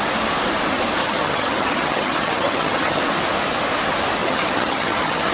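A rocky forest stream running over stones: a steady rush of water with no change.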